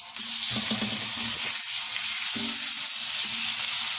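Minced chicken-and-beef pancake sizzling in a hot frying pan as it is flipped with a spatula; the sizzle jumps louder about half a second in, when the meat lands back on the pan.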